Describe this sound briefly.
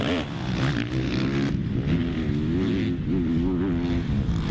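Kawasaki four-stroke motocross bike engine revving hard and easing off over and over, pitch climbing and dropping as it accelerates, shifts and backs off around the track.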